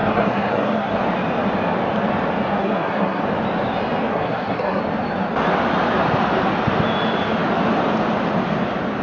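Steady stadium crowd noise from a football match broadcast, a continuous even roar, which changes abruptly about five and a half seconds in at an edit.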